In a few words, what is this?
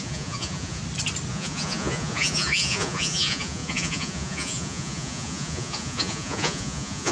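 animal calls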